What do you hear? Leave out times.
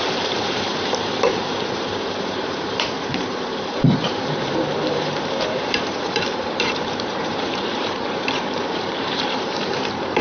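A mushroom and tofu stir-fry sizzling steadily in a non-stick frying pan while it is stirred with a plastic spatula, giving sharp clacks and scrapes against the pan.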